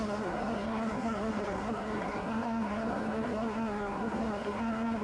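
Toothed-belt drive mechanism of a motorised trick suitcase running: a steady mechanical whir with a low hum that wavers slightly.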